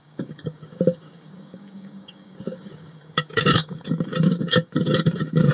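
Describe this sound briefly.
Water boiling under vacuum, picked up by a phone inside the vacuum chamber.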